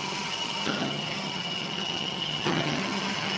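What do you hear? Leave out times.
Hydraulic paper plate (dona pattal) making machine running.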